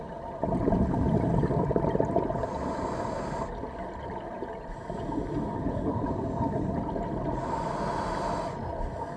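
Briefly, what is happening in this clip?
Scuba diver breathing through a regulator underwater.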